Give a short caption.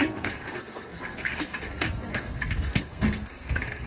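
Irregular clicks and taps of a Pomeranian's paws and claws on a tiled floor as it scrambles after a rubber ball, over a low rumble.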